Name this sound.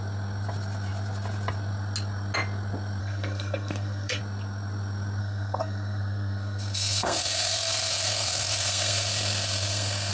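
frying batter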